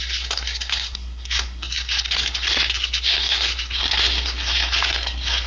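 McDonald's paper burger wrapper being handled and unfolded, crinkling and rustling unevenly with sharper crackles now and then.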